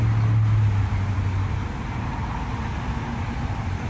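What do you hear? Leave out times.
2016 Acura MDX power tailgate closing.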